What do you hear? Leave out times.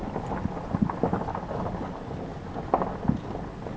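Low, steady rumble of a car driving slowly, heard from inside the cabin, with scattered small clicks and knocks.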